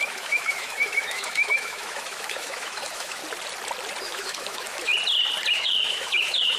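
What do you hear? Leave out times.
Water trickling steadily, with small birds chirping over it in a few short runs of quick notes.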